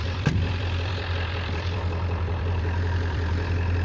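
1997 Ford F350's 7.3 Powerstroke turbo-diesel V8 idling steadily, with one sharp knock about half a second in.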